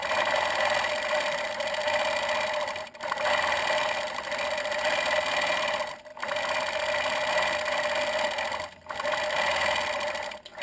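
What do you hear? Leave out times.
Gammill longarm quilting machine running and stitching, with a steady hum.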